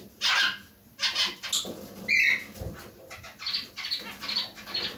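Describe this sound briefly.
Caged lovebirds chirping: short high calls.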